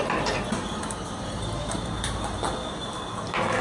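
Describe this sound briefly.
Scattered light knocks and clinks of kitchen utensils handled at a clay cooking pot.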